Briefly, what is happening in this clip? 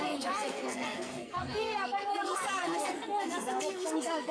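Several people talking at once: overlapping voices in busy chatter, none of it clear enough to make out.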